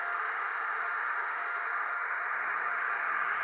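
Fleischmann N-gauge model of the SNCF BB 22241 electric locomotive running on its track: a steady hiss with a faint constant whine.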